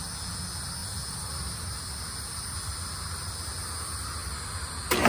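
Goodman GSZ14 heat pump starting up: a low steady background rumble, then about five seconds in its Copeland scroll compressor kicks on with a sudden loud electric hum, which eases slightly as it settles.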